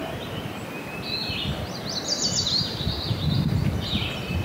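Birds singing in short repeated chirpy phrases over outdoor background noise, with a low rumble that swells about three to four seconds in.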